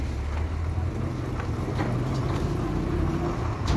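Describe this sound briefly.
Fully loaded Mercedes-Benz 2638 ten-wheeler truck's diesel engine running at low revs as the truck creeps forward, a steady low rumble.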